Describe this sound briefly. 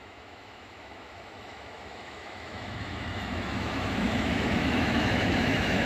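PKP EU07 electric locomotive hauling a TLK passenger train of Intercity coaches past at speed: wheels rumbling on the rails.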